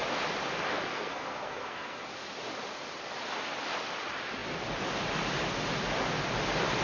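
Sea waves washing in and drawing back: a steady rushing hiss that swells and ebbs every few seconds.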